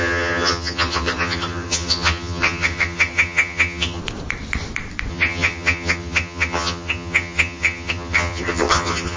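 Wet mouth and tongue clicks and pops made right at a microphone: a rapid, uneven run of sharp clicks, several a second, many of them with the same hollow pitched pop through the middle of the run.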